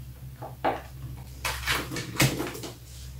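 Soft handling sounds of flaky palmier cookies being picked up and laid onto cream inside a metal cake ring: about six short, light rustles and taps, over a low steady hum.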